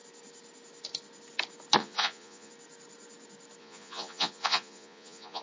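Computer keys being pressed: about a dozen faint, sharp clicks in small irregular groups, the sound of someone working the keyboard to stop a slide presentation.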